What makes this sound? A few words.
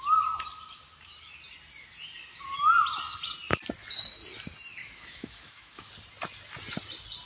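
motorcycle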